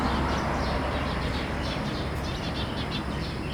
美農村, Beinan Township - Birdsong
Birdsong, Traffic Sound, Small village
Zoom H2n MS+ XY
7 September, ~07:00